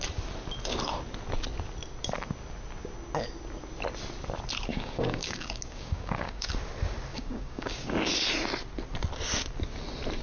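Close-miked biting and chewing of a crusty toasted pastry: a run of crisp crunches and crackles, with a louder, longer crunch about seven and a half seconds in.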